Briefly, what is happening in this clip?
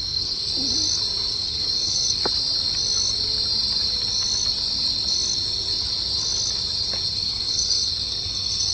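Steady chorus of crickets and other insects trilling, with a short chirp repeating at a regular pace above the continuous high drone.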